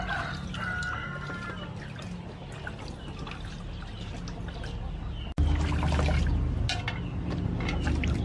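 Water splashing and trickling as vegetables are washed by hand in a metal basin and lifted out in a woven bamboo basket, with scattered clicks of the basket and vegetables. A chicken clucks near the start.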